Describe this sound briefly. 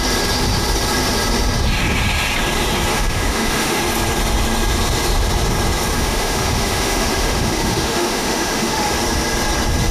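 Stationary LMS Black Five 4-6-0 steam locomotive 'Eric Treacy' letting off steam in a loud, steady hiss.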